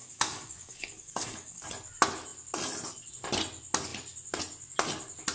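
Steel ladle scraping and knocking against an aluminium kadai while chopped okra masala is stir-fried, about two strokes a second. A faint steady high whine runs under the strokes.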